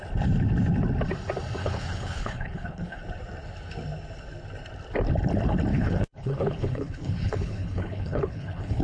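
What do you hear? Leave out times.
Scuba divers breathing through regulators underwater: a short hiss on each inhale.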